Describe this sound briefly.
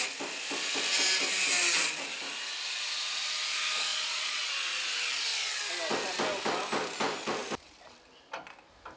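Angle grinder with a cutting disc cutting through a car's steel front wing: a loud whine whose pitch sags and recovers as the disc bites, stopping and spinning back up several times.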